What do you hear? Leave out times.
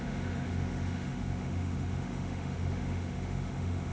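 Small go-kart engine of a kid kart running on track.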